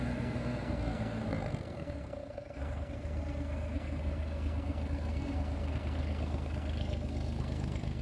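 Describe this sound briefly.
Takeuchi TB28FR mini excavator's diesel engine idling steadily.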